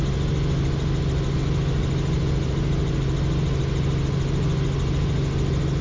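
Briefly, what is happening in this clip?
Helicopter engine and rotor running with a loud, unchanging drone.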